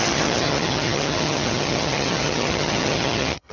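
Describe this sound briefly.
Mountain stream rushing, a steady hiss of flowing water.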